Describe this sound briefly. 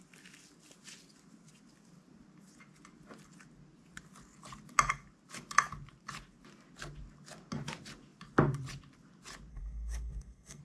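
Clear slime being mixed and squeezed by hand.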